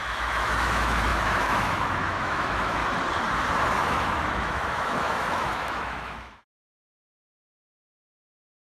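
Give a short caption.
Road traffic noise from cars driving past on a multi-lane road, a steady rush of tyre and engine noise with a low rumble.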